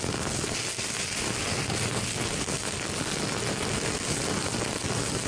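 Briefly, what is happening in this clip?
Beef sizzling and crackling over a small tabletop charcoal grill, with fat flaring up in the flames: a steady sizzle dotted with small pops.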